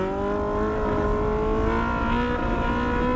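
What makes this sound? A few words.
motorcycle engine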